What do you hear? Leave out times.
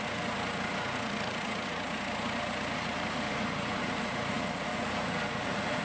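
Eurocopter EC155 helicopter running on the ground with its rotors turning: a steady turbine whine with several constant high tones over the rotor and engine noise, unchanging throughout.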